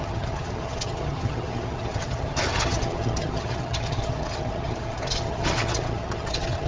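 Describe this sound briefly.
A plastic zip-top bag of rolled oats rustling and oats pattering onto soap in a silicone mold as they are sprinkled by hand.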